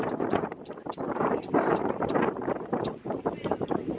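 Wind buffeting the microphone, with irregular rustling and knocks from walking through grass and brush.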